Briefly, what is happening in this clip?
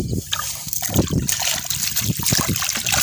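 A carp thrashing in a landing net in shallow water at the edge, with irregular splashes and sloshing water.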